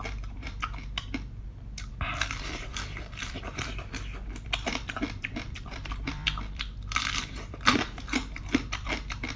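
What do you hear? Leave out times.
Close-up chewing of small whole crabs, the shells cracking between the teeth in quick, crisp crunches.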